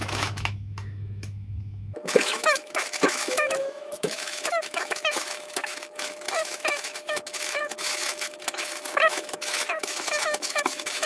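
Sealed plastic bags of LEGO pieces crinkling and rustling as they are handled and lifted out of the box, with many sharp clicks from the bags and loose bricks rattling. A faint steady hum runs underneath from about two seconds in.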